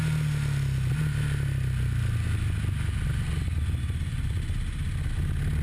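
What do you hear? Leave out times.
A motorcycle engine running under way, its pitch rising and falling as it accelerates and eases off through bends.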